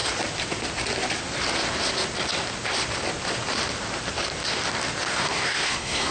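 A paper towel dabbed and patted against a latex prop's skin to blot off citric acid solution: faint, irregular rustles and soft pats, a few a second.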